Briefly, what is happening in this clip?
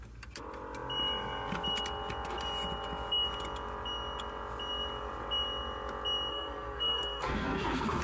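Turbo-diesel 12-valve Cummins six-cylinder in a 1988 Ford L700 being started.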